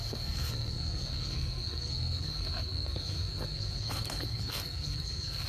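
A steady, high-pitched insect drone, like crickets or cicadas, over a low rumble, with scattered light clicks and rustles of dry leaf litter underfoot and one sharper click about four seconds in.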